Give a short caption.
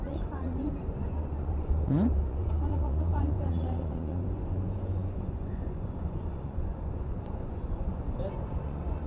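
Motorcycle engine idling with a steady low hum.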